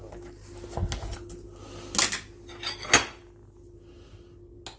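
Plastic margarine tub being opened and handled on a kitchen bench: a few separate clicks and knocks of the plastic lid and tub, the sharpest a little after three seconds in.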